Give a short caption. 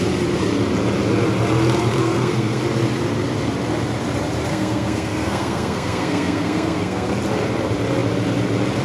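A pack of bomber-class stock cars racing around the oval, their engines running together with wavering pitch.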